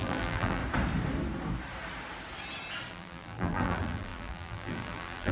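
Irregular rumbling thuds and knocks, with some scraping, carried through the particleboard sheets of a mezzanine floor as the sheets are worked on and clamped down. Several sharper knocks stand out, the strongest just under half a second in and again near the end.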